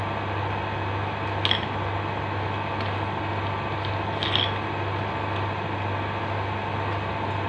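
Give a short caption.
A steady low mechanical hum, with a few light clicks and taps of an angle grinder's metal flange lock nut and pin spanner being handled as the disc is fitted.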